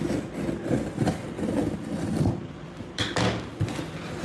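A blade slitting the packing tape along the seam of a cardboard shipping box, with scraping and rustling of the cardboard and a few sharper knocks, the loudest about three seconds in.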